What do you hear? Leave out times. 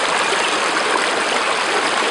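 River water running steadily over rocky rapids and riffles.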